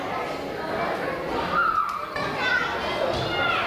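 Crowd of guests chattering in a large hall, several voices overlapping, with high-pitched children's voices among them.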